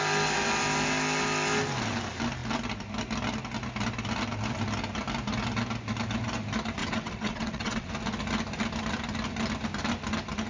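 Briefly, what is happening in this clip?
Motor vehicle engines running, one engine's pitch stepping up and down as it is driven.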